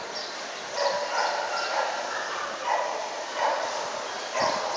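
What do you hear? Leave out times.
A dog barking repeatedly, about ten short barks often coming in pairs, over a steady background hum of noise.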